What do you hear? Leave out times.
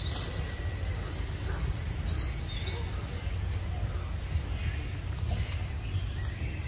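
Forest insects droning steadily in two high continuous tones over a low rumble.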